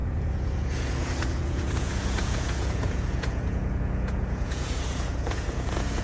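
Steady low rumble inside a car's cabin, with two long stretches of hiss and a few faint clicks.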